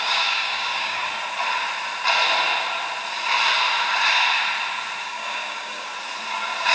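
Ice skates scraping across rink ice, with several sudden surges of hiss that fade out, over a steady arena background hiss.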